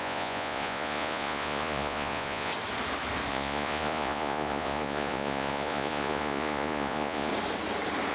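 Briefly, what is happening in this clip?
LDH1250 diesel-hydraulic locomotive passing close by at low speed, its engine running and wheels rolling on the rails.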